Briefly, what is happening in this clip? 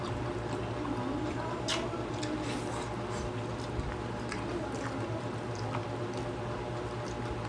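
Close-miked eating sounds: wet, squishy chewing and lip smacks from people eating rice and fried fish by hand, with a few sharp clicks. A steady low hum runs underneath.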